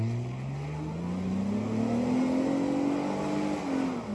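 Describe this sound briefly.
Honda Ridgeline pickup's V6 engine revving hard as the truck pushes through deep mud.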